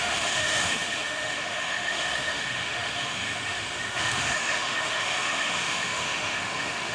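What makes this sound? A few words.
steam locomotive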